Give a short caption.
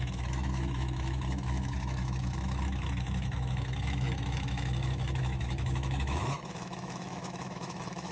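Car engine giving a brief rev that rises and falls.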